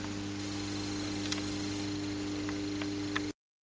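Steady low electrical hum with a faint hiss and a few faint clicks, cutting off into dead silence shortly before the end.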